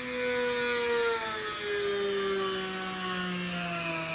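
Dremel rotary tool running with a 2 mm bit, drilling a pilot hole through masking tape into a wooden rifle stock. It makes a steady whine that drops slightly in pitch about one and a half seconds in.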